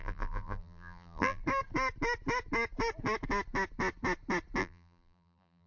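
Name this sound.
duck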